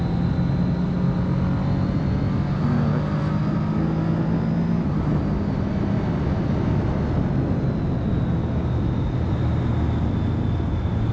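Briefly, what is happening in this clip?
Triumph Street Triple R's three-cylinder engine running at steady moderate revs on the move, its pitch shifting a few times with throttle and gear changes, under a constant rush of wind noise.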